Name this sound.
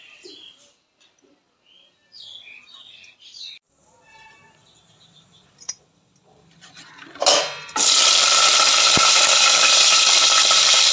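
frying food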